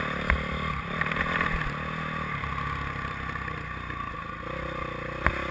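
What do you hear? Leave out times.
Honda dirt bike engine running under way, its pitch rising and falling again and again as the rider works the throttle.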